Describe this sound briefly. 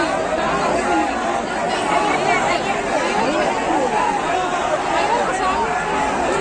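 A large crowd: many voices talking and calling out at once, overlapping into a steady din.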